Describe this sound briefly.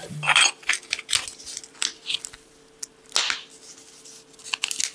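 A few scattered clicks and knocks.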